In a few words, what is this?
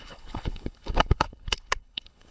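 water splashing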